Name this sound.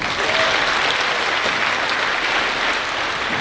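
applause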